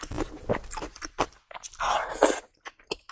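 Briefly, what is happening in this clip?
Close-miked chewing and biting of a soft dumpling soaked in chili oil: wet mouth noises in irregular bursts, with many small clicks in between.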